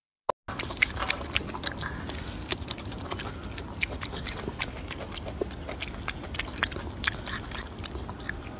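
Golden snub-nosed monkey chewing and biting tangerine pieces at close range: irregular sharp clicks and smacks, several a second, over a low steady background. There is a brief gap of silence at the very start.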